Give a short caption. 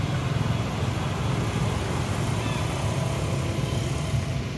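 Steady low outdoor rumble like distant traffic.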